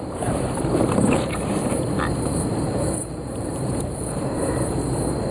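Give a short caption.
Night insects chirping in a dense, steady high-pitched pulsing chorus, with scattered small knocks and rustles of hands working a fish free of a net.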